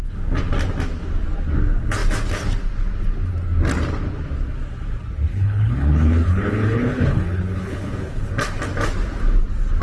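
BMW F90 M5 Competition's twin-turbo V8 through a Remus cat-back exhaust, heard from inside the car following it. It is a loud low rumble with one rev that climbs and falls back about five to seven seconds in, and several sharp cracks scattered through.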